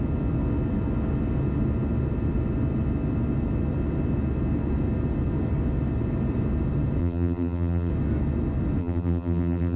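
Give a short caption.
Steady jet-engine noise of an Airbus A320 heard inside the cabin during the climb after takeoff.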